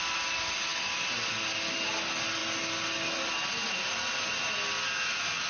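Steady, loud hissing noise with no single event standing out, like a fan or wind on the microphone.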